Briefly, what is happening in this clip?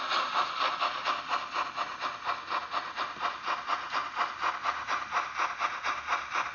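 Märklin HO-scale model steam locomotive's sound decoder playing steam-engine chuffing.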